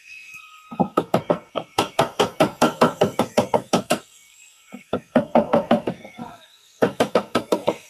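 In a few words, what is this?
hammer and chisel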